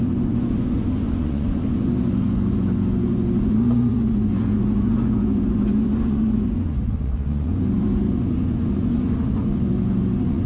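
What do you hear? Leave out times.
Engine of an FJ40-based off-road trial buggy heard from inside its open cab, running loud and steady under load, its revs repeatedly rising and dipping as the throttle is worked.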